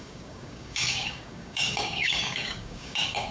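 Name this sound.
spoon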